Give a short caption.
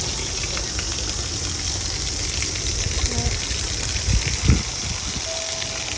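Steady hiss and splatter of a hose jet spraying water onto an elephant's head and trunk.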